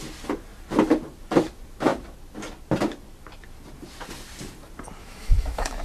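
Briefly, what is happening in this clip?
Hands tearing open a cardboard trading-card hobby box and pulling out its foil card packs: irregular crinkling, tearing and tapping, with dull knocks as things are set on the table.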